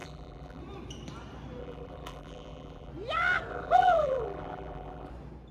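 Badminton rally: about four sharp racket strikes on the shuttlecock in the first half, some with a short ringing ping. Then two loud voice cries, the first rising in pitch and the second falling, before the sound cuts out abruptly near the end.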